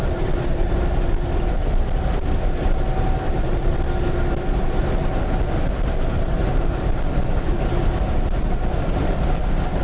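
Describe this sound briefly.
A semi truck's engine and road noise heard inside the cab while cruising at highway speed.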